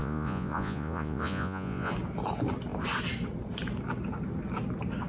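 A person chewing a mouthful of protein wrap with asparagus, bologna and cheese: soft, wet mouth clicks and smacks scattered through, a few louder ones around the middle.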